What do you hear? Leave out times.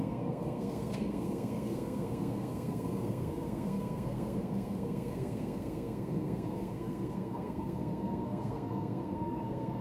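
Running noise inside a Kawasaki–Nippon Sharyo C751B metro train car at speed: a steady rumble of wheels on rail with a faint whine held at one pitch.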